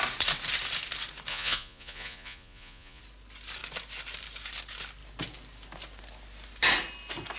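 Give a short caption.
Paper rustling and crinkling in bursts as an envelope and banknotes are handled.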